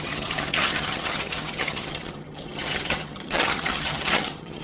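Plastic tortilla bag crinkling in several short bursts of rustling as corn tortillas are pulled out of it and handled.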